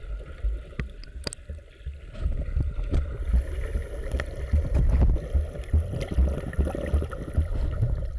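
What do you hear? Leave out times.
Sea water sloshing and splashing around a camera held at the water's surface, heard as a loud, choppy rumble.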